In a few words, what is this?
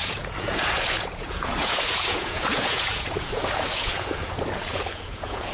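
wading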